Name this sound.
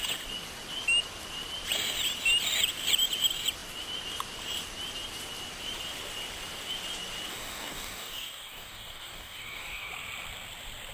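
frog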